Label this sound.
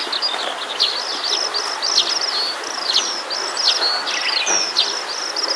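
birds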